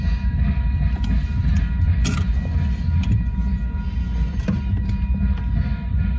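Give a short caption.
Freight train cars rolling past through a grade crossing, heard from inside a car: a steady low rumble of wheels on rail with a few sharp clanks.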